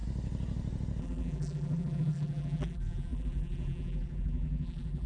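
Yamaha MT-07's parallel-twin engine running steadily under way, fitted with an Akrapovič exhaust. There is a single sharp click about two and a half seconds in.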